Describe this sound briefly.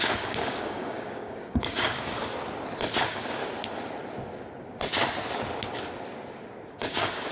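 Consumer firework cake firing shot after shot.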